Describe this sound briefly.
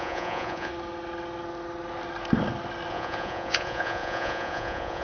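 Sveaverken Blix robotic lawn mower running faintly with a steady hum as it drives and cuts across grass.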